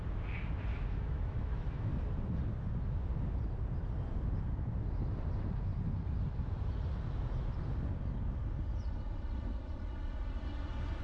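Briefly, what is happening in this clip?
Car driving on the road.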